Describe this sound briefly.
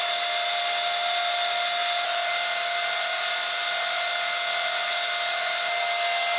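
LaTrax Teton 1/18-scale RC truck's electric motor and drivetrain spinning its 3D-printed TPU wheels at full throttle, with the wheels off the ground and nothing to load them.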